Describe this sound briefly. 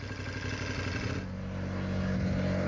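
KTM 1190 Adventure motorcycle's V-twin engine running as the bike comes through a bend, getting louder as it approaches.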